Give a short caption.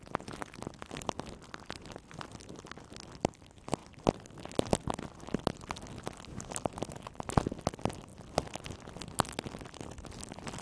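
Plastic bubble wrap squeezed and kneaded between the fingertips, making a dense, irregular crinkling and crackling with many sharp clicks.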